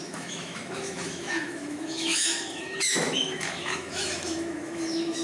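Aviary parrots giving scattered short squawks and calls, with two louder harsh screeches a little past halfway, over a steady low hum.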